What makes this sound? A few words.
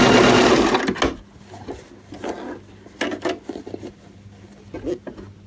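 sewing machine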